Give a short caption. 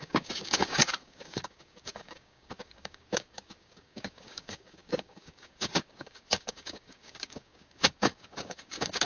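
Box cutter slicing and scraping through the plastic lid of a Sterilite storage tote, in several spells of rasping, with irregular clicks and knocks from the lid being handled in between.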